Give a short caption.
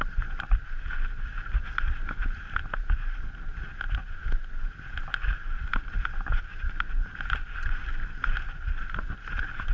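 Mountain bike descending a rough enduro trail at race speed: a steady rush of wind on the microphone and tyres on dirt with a low rumble, broken by frequent sharp clicks and rattles from the bike over rough ground.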